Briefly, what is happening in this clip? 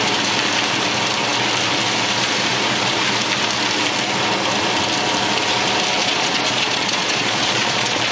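An engine idling steadily: a constant hum with a hiss above it.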